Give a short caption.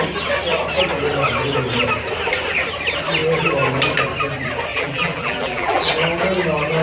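A flock of Australorp hens clucking, many birds calling over one another continuously.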